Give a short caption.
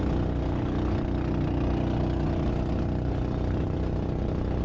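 Motorized outrigger boat's engine running steadily at cruising speed, with water rushing along the hull.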